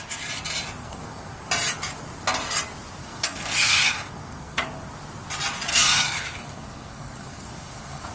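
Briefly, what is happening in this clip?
Food sizzling steadily on a steel Blackstone flat-top griddle while a metal spatula scrapes and turns it, giving many short, irregular scraping strokes against the hot plate.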